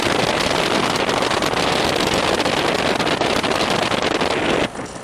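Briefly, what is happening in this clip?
Loud wind rushing over the microphone of a moving motorcycle, steady and without speech.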